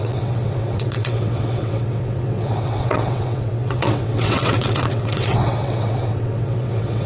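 Hands handling a carrot and vegetable peelings with a small plastic tool on a paper towel: a few short clicks and scrapes, most of them in a cluster in the middle, over a steady low hum.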